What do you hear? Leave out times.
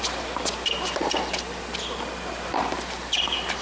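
Tennis rally on a hard court.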